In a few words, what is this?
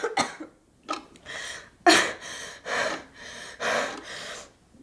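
cough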